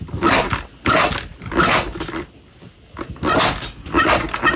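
Clothes iron sliding over denim and fused appliqué fabric: several short rough swishes, with a pause around the middle.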